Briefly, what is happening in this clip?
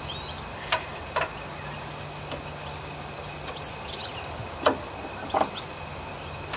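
Scattered light metal clicks and taps of a spanner and fingers working the armature mounting bolts on a Briggs & Stratton lawnmower engine, a few of them sharper than the rest. Birds chirp in the background.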